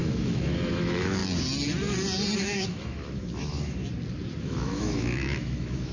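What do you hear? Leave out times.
Dirt bikes riding past one after another, each engine revving up and falling away as it passes close by, with more bikes running behind.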